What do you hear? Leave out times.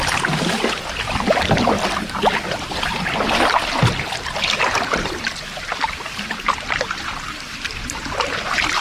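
Kayak paddling: a double-bladed paddle dipping into calm river water, with splashes and drips from the blades in an uneven rhythm.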